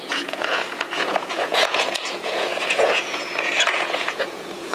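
Hands rummaging through a soft camera-accessory case: rustling with scattered small clicks and knocks of loose plastic and metal parts.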